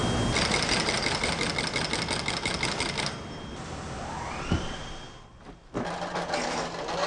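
Corrugated-board factory machinery running with a fast, even clatter of many strokes a second. A rising whine and a single knock follow as large cardboard sheets are handled, then a hum with clatter that stops abruptly at the end.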